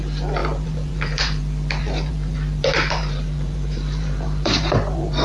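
Paper being folded and creased by hand into an origami boat: soft rustling with a few sharp crackles, the loudest about two and a half and four and a half seconds in, over a steady low hum.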